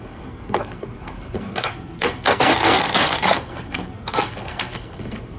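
Plastic wrapping on an instant cup ramen bowl crinkling and tearing as it is unwrapped and the lid is peeled back. A run of sharp crackles and clicks, loudest about two and a half seconds in.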